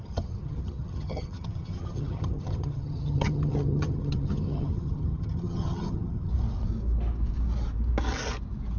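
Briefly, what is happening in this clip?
Steel brick trowel scraping and cutting mortar on a mortar board in several short scraping strokes while bricks are laid, over a low steady rumble.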